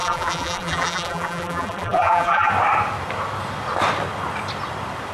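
A dog barking a short run of several barks about one and a half seconds in, followed by a single sharp click a couple of seconds later.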